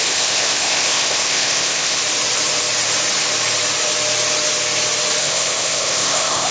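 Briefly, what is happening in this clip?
CNC milling machine cutting through a plate with its cutter under mist coolant: a steady, even hiss with faint steady tones underneath.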